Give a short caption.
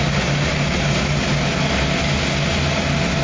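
Boeing 787-8 Dreamliner's two turbofan engines running at taxi idle: a steady low hum with faint higher whining tones above a broad rush.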